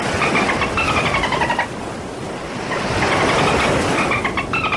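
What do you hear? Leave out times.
Dolphins clicking and calling: two bouts of rapid clicks with buzzy whistles that fall in pitch, with a watery hiss between them.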